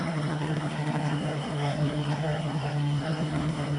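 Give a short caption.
The quadcopter's four Multistar 2212 920kv brushless motors spin 10-inch propellers in a steady, loud hum, heard close up from the camera on the frame. The pitch wavers slightly.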